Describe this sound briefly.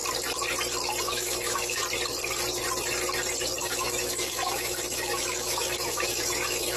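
Pond filter splashing and bubbling at the water surface of a goldfish tub, a continuous patter of small drips and bursting bubbles over a faint steady hum.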